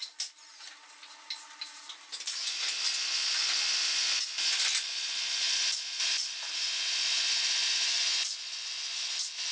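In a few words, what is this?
nail gun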